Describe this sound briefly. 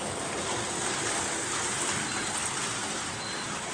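1/43 scale Artin slot cars racing around a four-lane plastic track: a steady whirring and rattling of their small electric motors and wheels in the slots.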